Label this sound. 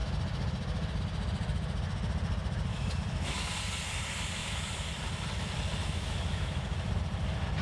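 diesel locomotive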